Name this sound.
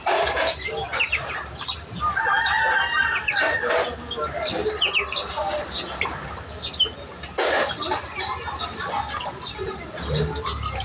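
rooster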